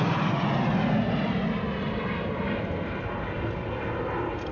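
A formation of Kawasaki T-4 twin-turbofan jets of the Blue Impulse team passing overhead. The loud jet noise is strongest in the first second or so, then slowly eases, with a falling pitch as the jets go by.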